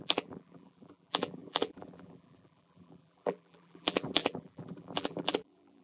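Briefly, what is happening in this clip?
Nail gun firing brads into pine slats: loud, sharp shots in pairs and small groups, about a dozen in all. A brief low hum comes between the last groups.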